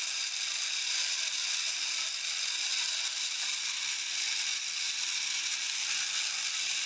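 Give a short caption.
Magnatron toy robot's small electric motor and gear train running steadily as it walks across the floor, a continuous mechanical whir with a faint low hum underneath.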